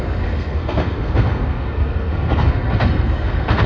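Freight cars of a mixed freight train rolling away on the rails: a steady low rumble with occasional clacks of wheels over rail joints.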